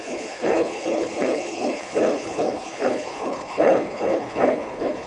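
Lionel O gauge model steam locomotive's onboard sound system chuffing steadily, about three hissing steam chuffs a second.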